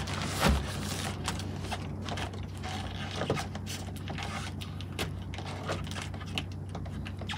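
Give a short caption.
Plastic wrap and packing tape on a cardboard shipping box crinkling and crackling as hands pick and pull at it, in scattered small clicks.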